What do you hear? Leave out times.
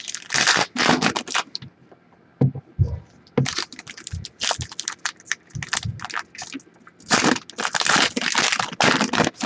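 Trading-card pack wrappers crinkling and tearing as packs are opened, with cards handled and shuffled, in repeated bursts of crackling with short pauses between them.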